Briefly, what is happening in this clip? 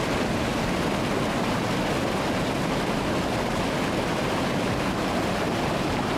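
Shallow stream rushing steadily over rocks.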